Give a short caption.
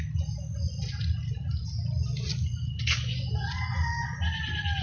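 Chicken calls.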